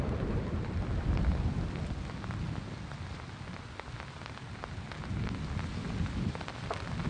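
Heavy rain falling steadily, with scattered sharp ticks of drops striking close by. A low rumble swells near the start, eases off, and builds again near the end.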